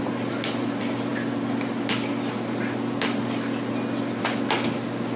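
A spatula clicking now and then against a plastic mixing cup while soap batter is stirred, about five sharp clicks spaced irregularly, over a steady low hum.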